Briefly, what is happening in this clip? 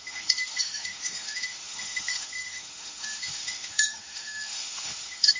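Bell on a German shorthaired pointer's collar, jingling on and off as the dog works through the cover, over rustling of dry brush.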